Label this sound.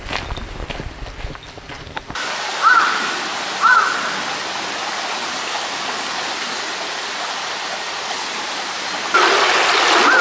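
stream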